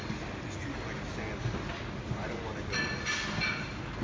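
Busy buffet-room ambience: a steady murmur of background voices over a low hum, with a brief ringing clink of crockery about three seconds in.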